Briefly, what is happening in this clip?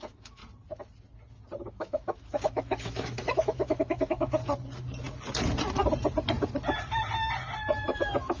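Kelso gamefowl, a rooster and hens, clucking.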